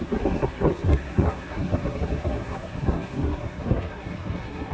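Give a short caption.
Strong wind buffeting the microphone on an open seashore, with the sea's surf underneath.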